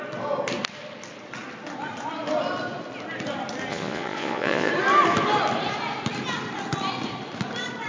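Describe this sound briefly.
A basketball bouncing on a hard gym floor amid shouting from players and spectators, echoing in the hall.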